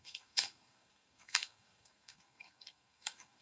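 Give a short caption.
A handful of faint, irregular sharp clicks and crackles as stiff plastic paddle pieces and duct tape are handled and pressed together by hand.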